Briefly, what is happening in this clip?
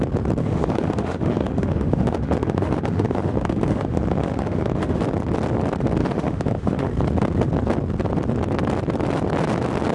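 Steady wind and road noise from a moving vehicle, with many small ticks running through it.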